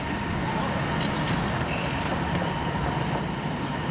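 Coaches of a 15-inch-gauge miniature railway train rolling slowly past, a steady rumble of wheels on the rails.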